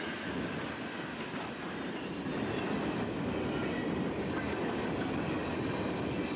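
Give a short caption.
Freight cars of a manifest train, covered hoppers and tank cars, rolling past at track speed: a steady, loud rumble and clatter of steel wheels on the rails.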